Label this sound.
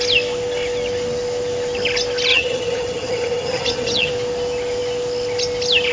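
bird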